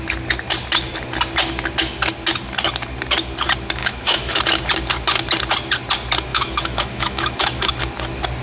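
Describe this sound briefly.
Threaded metal suppressor tube sections being screwed together by hand.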